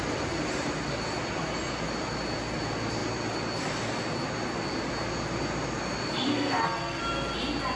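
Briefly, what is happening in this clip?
A Tokyo Metro Ginza Line 1000-series subway train arriving at an underground platform: the rumble of wheels and traction motors grows steadily louder as it pulls in, with a high whine as it brakes.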